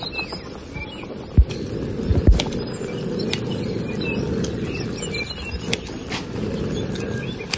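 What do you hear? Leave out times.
Pork stomach hotpot broth bubbling steadily at a boil, with birds chirping faintly in the background.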